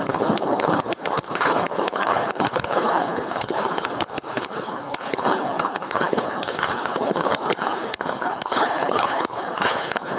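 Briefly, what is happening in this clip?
Many balloons from a large balloon-sculpture dragon being popped by a crowd, a rapid, irregular run of sharp pops throughout, over the steady chatter of many voices.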